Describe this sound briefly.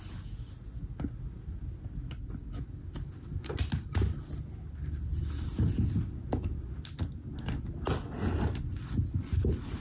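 Plastic shrink-wrap on a toy blind-box tub being slit with a folding knife and peeled off, crinkling and tearing.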